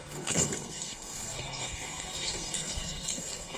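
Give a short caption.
Sheep bleating, many short calls overlapping and repeating.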